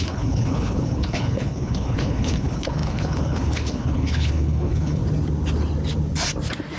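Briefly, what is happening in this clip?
Pickup truck engine idling steadily, with scattered short clicks and knocks over it.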